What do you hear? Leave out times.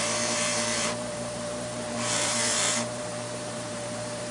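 Bench buffer motor running with a steady hum, while a carved wooden slingshot fork with a CA (superglue) finish is held lightly against its spinning loose-leaf buffing wheel to polish the finish.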